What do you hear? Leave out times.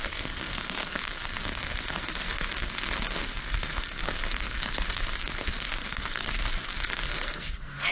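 Snow pellets (graupel) pelting a nylon tent, a dense, rapid patter of small ticks.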